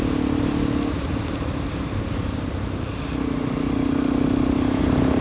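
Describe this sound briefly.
Suzuki DR-Z400E's single-cylinder four-stroke engine running steadily while riding.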